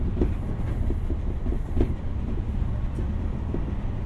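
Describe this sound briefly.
Meitetsu electric train running at speed, heard from inside the carriage: a steady low rumble of wheels on rail with occasional light clicks.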